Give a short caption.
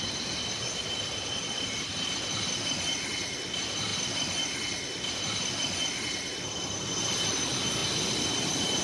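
Gas-turbine jet engine of a TMG-3A-01 heat machine mounted on an Ural truck, blasting out hydrogen peroxide disinfectant mist.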